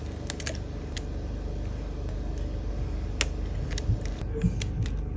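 A few faint, scattered clicks of a plastic spudger prying press-fit flex-cable connectors off an iPhone XS Max logic board.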